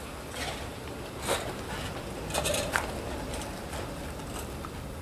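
Footsteps crunching on packed snow, a few irregular steps, over a faint low steady rumble.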